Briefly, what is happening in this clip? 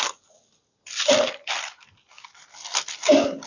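Thin Bible pages being turned, paper rustling and crinkling in three short bursts.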